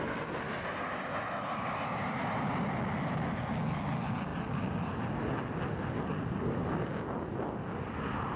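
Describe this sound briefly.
F-22 Raptor's twin turbofan jet engines rumbling steadily as the fighter passes and climbs away, with a slowly shifting, phasing tone.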